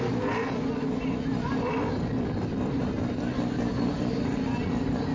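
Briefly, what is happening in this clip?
Two drag-racing cars launching hard off the line, one of them a Mitsubishi Lancer Evolution's turbocharged four-cylinder.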